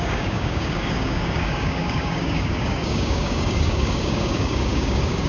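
Steady open-air rumble heaviest in the low end, like wind and distant city traffic. About halfway through, a brighter hiss of moving pool water joins in.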